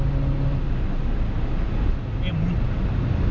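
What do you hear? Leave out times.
Tuned SEAT Ibiza TDI turbodiesel accelerating hard through the gears, its engine pitch climbing in steps with a brief drop at a gear change.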